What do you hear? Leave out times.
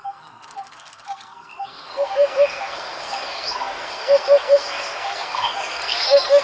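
Birds calling in chorus.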